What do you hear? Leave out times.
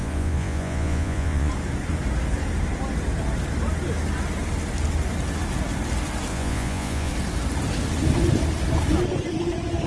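Outdoor city street ambience: passing traffic and the voices of people around, over a heavy uneven low rumble of wind on the microphone.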